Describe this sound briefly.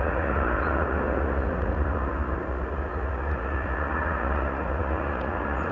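Twin-engine jet airliner on its take-off roll.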